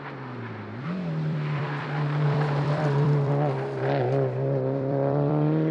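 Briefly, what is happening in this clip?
Subaru WRX STI rally car's turbocharged flat-four engine driven hard, its pitch climbing under acceleration and dropping sharply at each gearchange, over several passes of the car. Loudest where the car goes by close.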